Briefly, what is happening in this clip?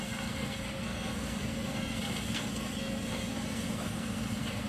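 Hidromek 220LC hydraulic excavator's diesel engine running steadily under working load while it digs and loads rock. Scattered knocks and clatters of stone against the bucket and truck.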